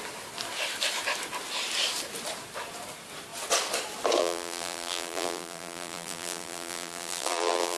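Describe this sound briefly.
Pet dogs panting and sniffing close to the microphone.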